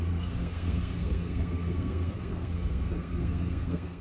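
A car ferry's engines running with a steady low hum, heard from the open bow deck. Wind hisses on the microphone for about a second, starting about half a second in.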